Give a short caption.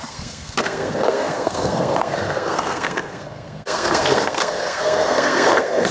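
Skateboard wheels rolling over concrete, broken by several sharp clacks of the board hitting the ground and obstacles.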